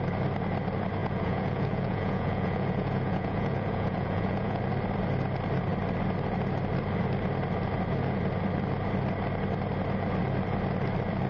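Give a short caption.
Airbike ultralight's engine and propeller running steadily in level flight, a constant drone with no change in speed.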